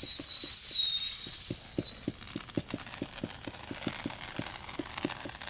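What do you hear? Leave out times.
A 500g consumer firework cake firing a barrage. First come many overlapping high whistles.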